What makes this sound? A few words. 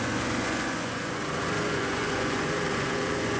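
boat engine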